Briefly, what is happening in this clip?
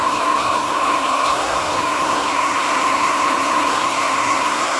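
Makita electric chainsaw running and cutting through a thick tree trunk: a steady motor whine whose pitch dips briefly several times as the chain bites into the wood.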